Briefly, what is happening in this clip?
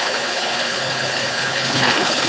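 CNC-converted Grizzly G0704 benchtop mill running its spindle while a quarter-inch end mill cuts a circular profile through a white sheet, the axes driven by stepper motors.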